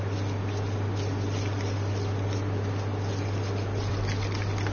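Wire balloon whisk beating thick besan and cornflour batter in a stainless steel bowl: repeated wet strokes with light metal scraping. A steady low hum runs underneath and is the loudest sound.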